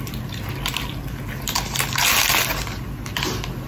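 A person biting into and chewing a sandwich, with a few soft crunching and paper-crinkling noises, the loudest about two and a half seconds in.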